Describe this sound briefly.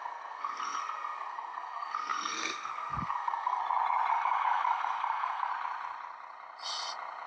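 Radio-controlled model bulldozer (a Bruder CAT D11 toy converted to RC) running.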